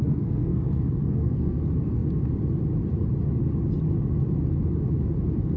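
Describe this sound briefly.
Steady low rumble of a Boeing 737-800's CFM56-7B turbofan engines and rushing air, heard from inside the passenger cabin over the wing while the airliner climbs after takeoff.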